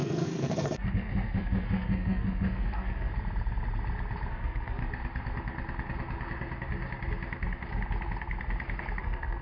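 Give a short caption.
Motorcycle engines running amid street traffic, a dense low pulsing rumble.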